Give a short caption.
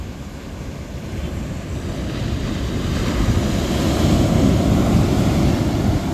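Ocean surf breaking on a beach.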